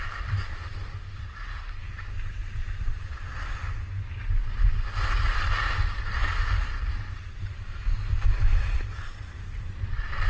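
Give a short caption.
Skis carving on packed snow.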